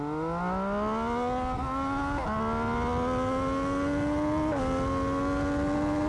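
MV Agusta Brutale Dragster RR's inline three-cylinder engine through a full SC Project exhaust, accelerating hard. The revs climb steadily for about three seconds, then the note dips and climbs again with three upshifts about two seconds apart.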